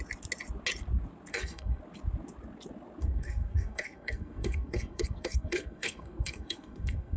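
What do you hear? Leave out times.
Close-up mouth sounds of someone eating chicken pakora and chow mein.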